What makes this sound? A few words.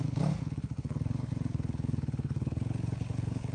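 dirt bike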